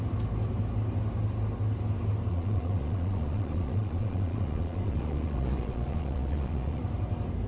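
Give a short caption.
Scania OmniCity bus's diesel engine and drivetrain heard from inside the passenger saloon while the bus is under way.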